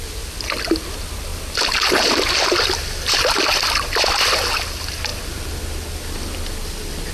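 A chub thrashing and splashing in a landing net held in shallow river water, a flurry of splashes lasting about three seconds.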